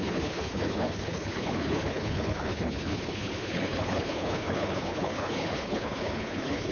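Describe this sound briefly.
Freight train passing close by, its boxcars and hoppers rolling along the rails with a steady rumble of wheels on track.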